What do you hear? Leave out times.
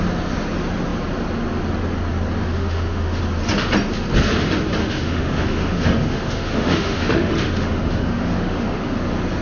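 Hyundai 290LC-9 crawler excavator's diesel engine running steadily under load as it digs and swings rubble.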